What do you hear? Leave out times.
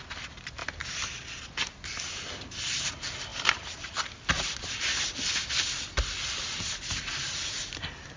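Hands rubbing paper pages flat in a handmade journal.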